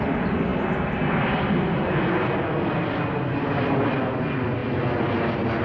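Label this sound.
jet airliner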